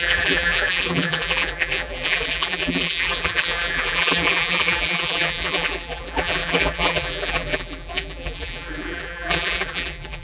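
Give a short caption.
Plastic packaging pouch crinkling and crackling as it is handled and opened to take out a clear TPU phone case.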